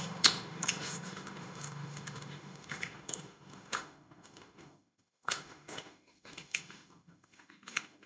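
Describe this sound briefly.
A person chewing and biting on bone-in chicken curry eaten by hand, with sharp crunching clicks.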